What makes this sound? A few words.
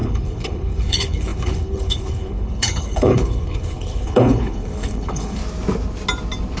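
valve connectors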